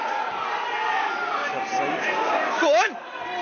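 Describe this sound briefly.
Football supporters' voices: overlapping shouting and chatter from the crowd at the pitch side.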